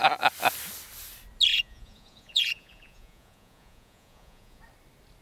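A man laughs briefly at the start, then a budgerigar gives two short, sharp chirps about a second apart.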